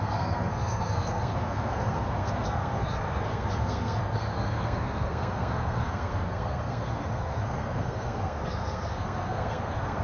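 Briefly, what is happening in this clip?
Steady low hum and hiss of outdoor background, with many short, faint, high chirps from birds scattered throughout.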